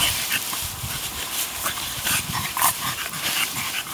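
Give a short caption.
A French bulldog breathing hard and snuffling as it bites and plays at a plastic leaf rake in a pile of leaves, with leaves rustling and crackling and the rake tines scraping through them.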